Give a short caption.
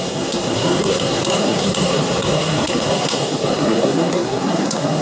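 Ginger paste frying in hot oil with fried onions and garlic paste in a large metal pot.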